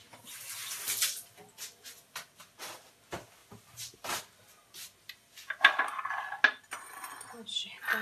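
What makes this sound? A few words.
bowls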